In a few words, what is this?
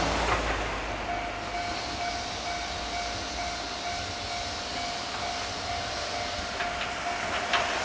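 level crossing alarm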